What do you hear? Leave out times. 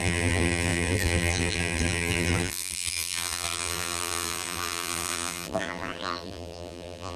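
Coffee being made.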